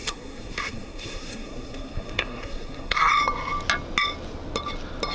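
A utensil scraping and clinking against a metal frying pan as scrambled eggs are served out onto a plate: a string of sharp clinks, several of them ringing briefly, over a faint low hiss.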